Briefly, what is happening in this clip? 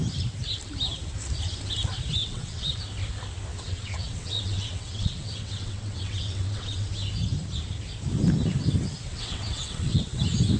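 Small birds chirping over and over.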